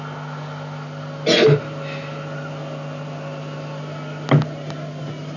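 A person's single loud cough or throat-clear about a second in, then two sharp knocks, one about four seconds in and one near the end, over a steady low hum.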